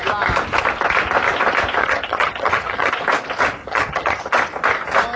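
A group of children clapping their hands together in a fast, steady rhythm, with their voices mixed in.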